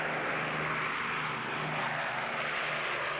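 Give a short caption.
Avro Lancaster bomber's four Rolls-Royce Merlin V12 piston engines running steadily as it flies past overhead.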